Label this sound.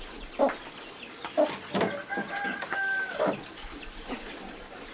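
rooster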